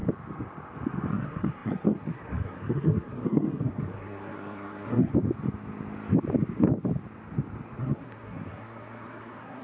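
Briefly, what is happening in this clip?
Wind gusting on the microphone in loud, irregular low rumbles.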